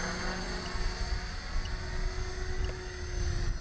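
Align T-Rex 500 electric RC helicopter in flight: a steady whine from the motor and rotor over a broad rushing noise.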